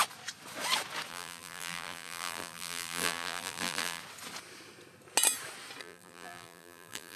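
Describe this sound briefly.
Sleeping-bag fabric rustling and a zip being worked as a metal hot-water bottle is tucked into the bed.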